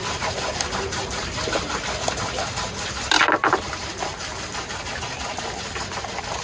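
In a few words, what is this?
water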